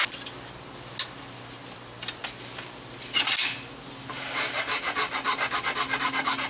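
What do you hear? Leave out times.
Steady, loud hiss of power grinding on metal, in several cut-together stretches, the last with an angle grinder's disc.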